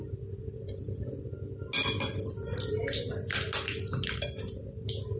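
A hand squishing and kneading a thick, wet marinade in a glass bowl, with one sharp knock against the bowl about one and a half seconds in and a run of smaller wet clicks after it.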